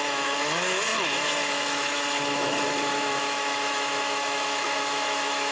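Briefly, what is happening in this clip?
Sped-up sound of an off-road vehicle's engine heard from inside the cab, driving a rough track. The speed-up makes it high and buzzy.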